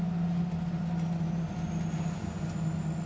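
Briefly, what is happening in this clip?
Scania L94UB CNG bus with a ZF automatic gearbox, heard from inside the cabin while under way.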